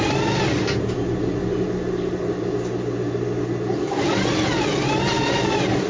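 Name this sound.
sewing machine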